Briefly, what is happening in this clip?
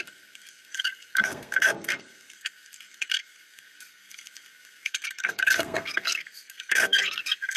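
Several short, irregular bursts of rubbery squeaking and rustling from a pump wedge's rubber hand pump and hose being worked.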